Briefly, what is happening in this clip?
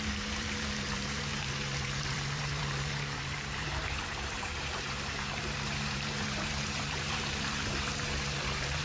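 Garden fountain splashing: jets of water falling steadily into a stone-walled pool, with a steady low hum underneath.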